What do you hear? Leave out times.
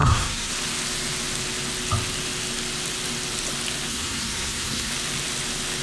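Slices of meat sizzling on a tabletop grill pan, a steady hiss that slowly eases.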